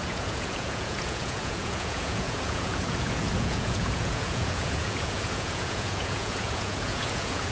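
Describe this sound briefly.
Steady rain falling, mixed with running water.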